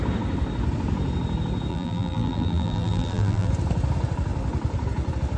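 Royal Enfield Himalayan's single-cylinder engine idling at a standstill, with a Royal Enfield Hunter 350's single-cylinder engine idling right alongside: a steady, rapid low pulse.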